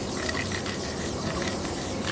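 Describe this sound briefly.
Aerosol spray paint cans hissing in repeated bursts, with scattered crunches and clicks of footsteps on gravel track ballast.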